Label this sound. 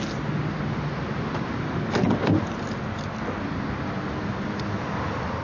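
car door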